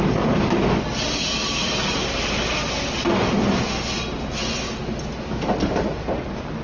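Busy commercial dish room: water spraying with a loud hiss twice, the first for about two seconds, over a constant clatter of dishes and racks.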